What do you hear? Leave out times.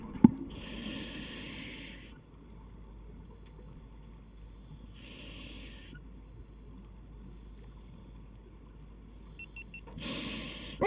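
Scuba diver breathing through a regulator underwater.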